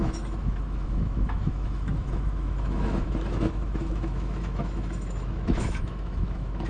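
Tractor engine running steadily under load as it pulls a rear-mounted grader blade whose tine cuts a trench through hillside soil, with several sharp clunks from the blade and tine working the ground.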